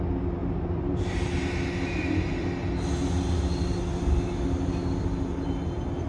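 JR 185 series electric train pulling away from a platform: a steady electrical hum, a hiss that starts suddenly about half a second in, then thin high squeals that come and go from about halfway as the train begins to move. The squeal is one the uploader half-jokingly takes for the train scraping the platform edge.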